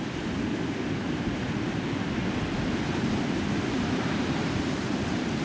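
Ocean surf breaking and washing up the beach, a steady rush, with wind buffeting the microphone.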